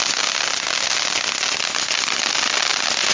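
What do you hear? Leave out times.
Original Fireworks Etna ground fountain firework burning, giving a steady hiss of spraying sparks dense with fine crackles.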